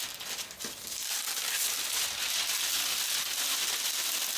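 Tissue paper rustling and crinkling as it is wrapped and folded around the stems of a flower bouquet, growing steadier about a second in.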